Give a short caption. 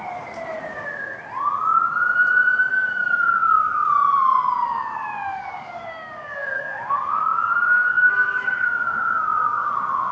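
Emergency vehicle siren on a slow wail.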